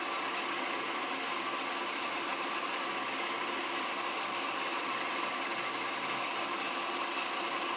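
Metal lathe running steadily with an end mill turning in its spindle, milling across a metal block clamped in a milling-attachment vise.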